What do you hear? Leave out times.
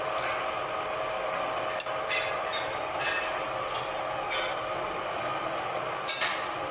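A steady machine hum with a held tone, with scattered sharp metallic knocks and clinks, about a dozen, at uneven intervals, from work on a steel concrete mixer drum.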